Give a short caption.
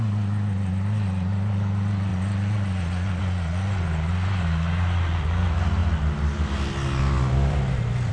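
Toyota pickup's engine driven hard on sand.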